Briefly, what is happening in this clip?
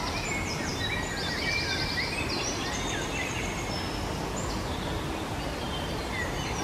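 Several small songbirds singing and calling, quick repeated chirps and trills, over steady outdoor background noise.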